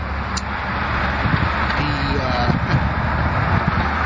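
Steady low rumble of outdoor background noise, such as wind on the microphone or distant traffic, with a few brief murmured voice sounds about two seconds in.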